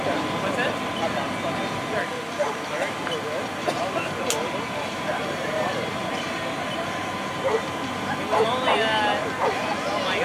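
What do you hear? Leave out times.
Indistinct voices of spectators chatting, over a steady mechanical hum with a thin steady tone.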